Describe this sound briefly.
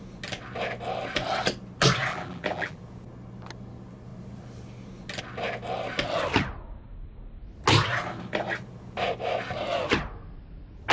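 A fingerboard rolling across a desktop, with repeated sharp clacks as the tail pops and the board lands on its wheels, and short quieter gaps between attempts.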